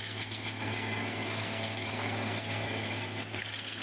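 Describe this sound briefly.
Vacuum excavation truck running steadily, its engine and blower droning while air and soil rush up the suction tube lowered into the trench.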